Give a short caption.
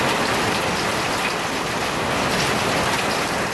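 Hail and rain hitting a carport roof, a loud, steady, dense noise of many small impacts.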